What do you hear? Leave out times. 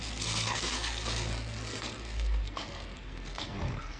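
Plastic bubble wrap crinkling and crackling as it is handled, in many short irregular crackles.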